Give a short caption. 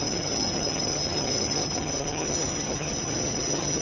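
Bernina Express train running on the rails, a steady rumble of wheels and carriage heard from inside a coach, with a high, steady whine throughout.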